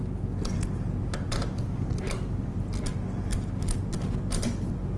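Light metallic clicks and taps as a hand screwdriver turns a screw to snug a bracket against an aluminium channel, the loudest taps about one and a half, two and a half and four and a half seconds in.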